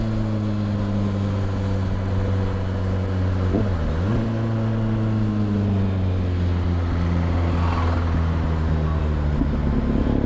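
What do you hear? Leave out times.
Sport motorcycle engine heard from the bike while riding, its note rising and falling several times as the rider opens and closes the throttle through traffic, over steady wind and wet-road noise.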